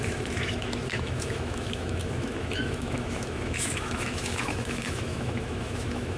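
Shih Tzu puppies eating dry kibble from a food bowl: irregular crunches and clicks of chewing and of kibble moving in the bowl.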